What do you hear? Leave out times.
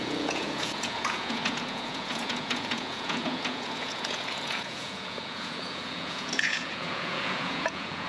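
Food-stall kitchen clatter: metal spoons, ladles and tongs clinking against steel pots, bowls and a steel tray in many short irregular clinks, with liquid being scooped and poured, over a steady background noise.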